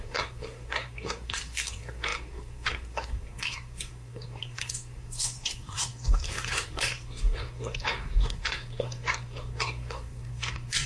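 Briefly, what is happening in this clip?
Close-miked chewing of a mouthful of M&M cookie: soft crunches and wet mouth clicks.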